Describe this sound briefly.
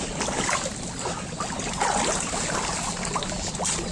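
Pond water splashing and trickling as a bamboo basket trap is dipped and moved through the shallows, with scattered small splashes.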